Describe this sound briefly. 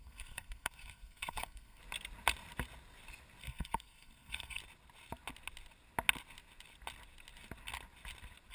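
Mountain bike riding over a rough, sandy dirt track, with frequent irregular rattles and knocks from the bike over the bumps. A steady low rumble of wind on the microphone runs underneath.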